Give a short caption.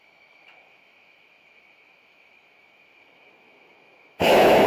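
Hot air balloon's propane burner firing.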